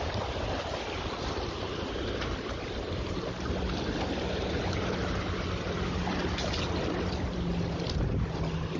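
Wind buffeting the microphone over small waves lapping against rocks and a floating dock. A faint steady hum comes in about two and a half seconds in.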